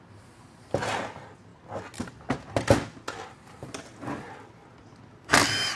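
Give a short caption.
Metal parts and tools clinking and knocking on a steel workbench.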